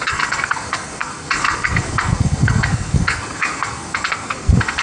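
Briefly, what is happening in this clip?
Wild turkeys calling softly, a scatter of short clucks.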